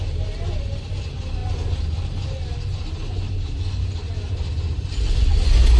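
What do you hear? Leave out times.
Cable car cabin descending, heard from inside: a steady low hum of the ride.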